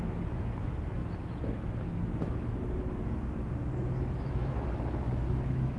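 Steady low hum of vehicle engine noise, with a few faint, short high chirps over it.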